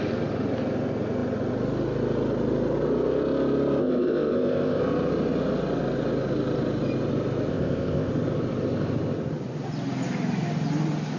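Yamaha NMAX 155 scooter's single-cylinder engine running at low road speed, with wind and tyre noise. The engine note swells about four seconds in, and the low hum drops away near the end as the scooter slows to a stop.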